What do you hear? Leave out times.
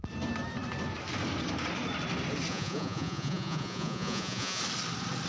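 Busy market street background: indistinct voices and traffic noise.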